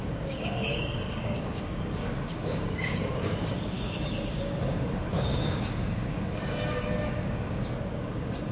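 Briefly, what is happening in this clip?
Birds chirping over a steady background hum, with many short, high, falling chirps.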